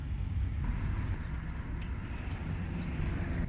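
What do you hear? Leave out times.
Low rumble of street traffic.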